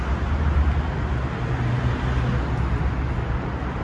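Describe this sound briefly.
Road traffic: cars passing along a busy street, a continuous tyre and engine rumble that swells and eases as vehicles go by.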